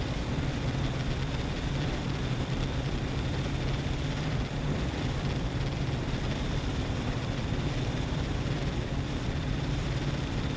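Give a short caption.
Yuneec Typhoon G drone's electric motors and propellers making a steady, loud hum as it flies, picked up by the camera on board.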